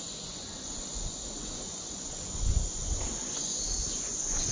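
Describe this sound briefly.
Steady high-pitched chorus of cicadas with pulsing insect calls, over soft footsteps of a person walking.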